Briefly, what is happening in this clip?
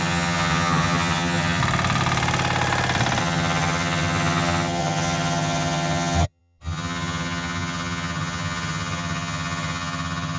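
Shrachi mini power tiller's engine running steadily as it tows a trolley loaded with firewood.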